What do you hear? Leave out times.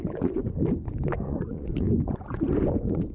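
Lake water sloshing and splashing against a camera held at the waterline by a swimmer, with muffled gurgling while it is under the surface.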